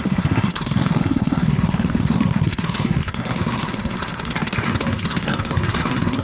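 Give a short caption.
Ruris 731K walk-behind tractor's 7.5 hp single-cylinder petrol engine running under load as it pulls a trailer loaded with branches.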